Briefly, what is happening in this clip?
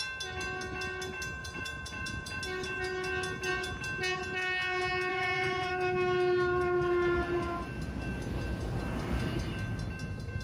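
Safetran mechanical crossing bell ringing rapidly and steadily.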